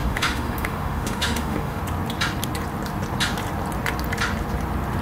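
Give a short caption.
A cat eating wet cat food slices in gravy from a plastic bowl: irregular small clicks and smacks of chewing.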